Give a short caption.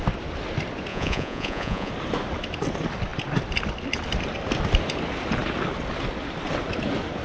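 Wind buffeting the microphone over moving sea water, with many scattered light knocks and clicks.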